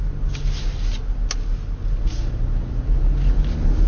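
Steady low rumble of a car's engine and tyres heard inside the cabin while driving slowly, with a single sharp click about one and a half seconds in.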